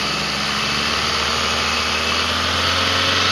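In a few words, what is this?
engine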